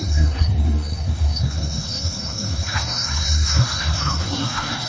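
Crickets and other insects chirring in a steady high-pitched chorus, several calls holding together, with a faint low rumble underneath.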